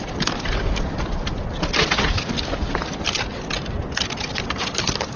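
Dry dead branches crackling and scraping over loose stones as firewood is gathered by hand, in irregular sharp clicks, thickest in the second half.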